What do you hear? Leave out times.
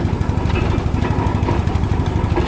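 A vintage belt-driven threshing machine at work, with the fast, even low thumping of the engine that drives it and scattered sharp knocks from the machine.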